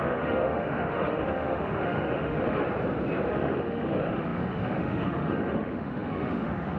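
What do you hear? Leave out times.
Airbus A321's twin jet engines at takeoff thrust.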